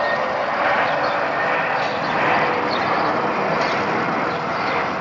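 Airbus A319 airliner's IAE V2500 turbofans passing overhead on approach with gear down: a steady jet rush with a faint high whine held through it.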